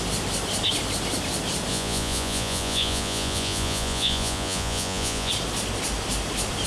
Traffic Sound, Birds singing
Zoom H2n MS+XY
Hualien County, Taiwan